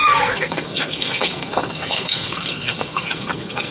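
Backyard chickens, a mother hen and her chicks, feeding on scattered grain: a few short falling calls near the start, then quieter scattered calls.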